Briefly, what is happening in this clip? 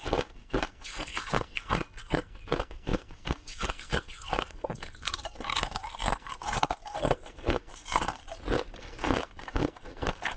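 Clear ice being bitten and chewed, close to the microphone: a dense, continuous run of crisp crunches and cracks as pieces break between the teeth.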